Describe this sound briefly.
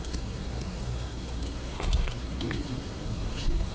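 Sparse, faint computer mouse clicks over steady microphone hiss.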